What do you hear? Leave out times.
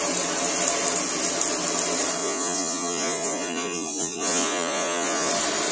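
A few scattered knocks and clicks.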